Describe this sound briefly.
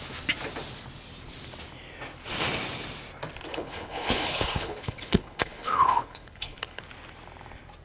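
Wooden drawer being worked in and out of its opening, wood rubbing on wood as its fit is tested.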